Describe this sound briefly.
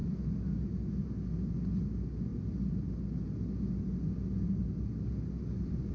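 Steady low drone of an Embraer ERJ-190's GE CF34-10E turbofan engines and rushing air, heard inside the cabin as the jet climbs.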